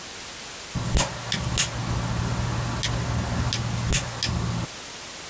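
Seven sharp clicks and taps, two of them much louder, from small electrical parts being handled and fitted on a wooden base. Under them a low steady hum starts about half a second in and cuts off abruptly near the end.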